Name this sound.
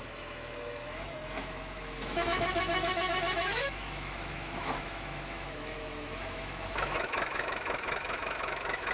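truck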